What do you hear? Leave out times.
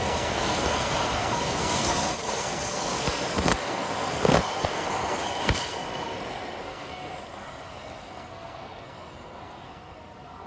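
Shinkansen trains passing one after another on the elevated viaduct overhead: a rising rush of wheels and running gear with thin high squealing tones.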